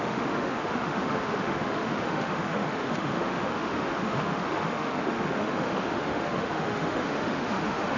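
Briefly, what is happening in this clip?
River water running steadily over a shallow rippled stretch, an even rushing noise, with a faint steady high-pitched tone above it.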